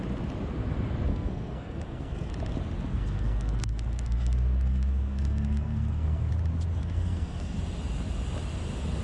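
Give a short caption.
Oxelo kick scooter rolling over stone paving, its wheels rumbling under steady wind noise on the GoPro microphone, with passing car traffic.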